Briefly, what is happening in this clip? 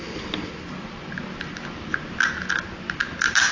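Hand tools, small screws and a plastic engine cover being handled: scattered clicks, light knocks and short ringing metallic clinks, with irregular gaps between them.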